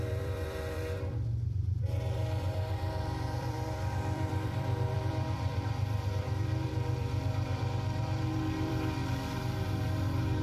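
GE ES44 diesel locomotives working a loaded hopper train as it gets under way, with a deep, steady engine rumble. Over it a locomotive air horn sounds as a steady chord. It breaks off about a second in, then sounds again as one long blast.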